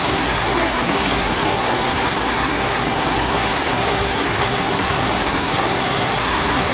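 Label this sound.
noise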